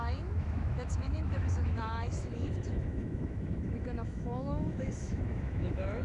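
Airflow rumbling steadily on the camera microphone during a tandem paraglider flight, with voices talking over it.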